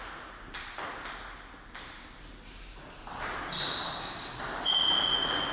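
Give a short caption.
Table tennis ball struck back and forth by the bats and bouncing on the table in several rallies. Each hit is a sharp ringing tock with a short echo in the hall.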